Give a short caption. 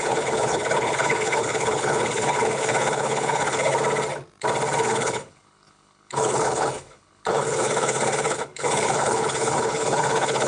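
Craftsman 22-inch scroll saw running, its reciprocating blade cutting the waste out of small eye openings in a wooden cutout.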